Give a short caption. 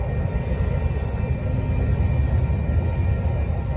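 Double-stack intermodal freight train rolling past a grade crossing: a steady, loud, low rumble of wheels and cars on the rails, with faint steady high tones over it.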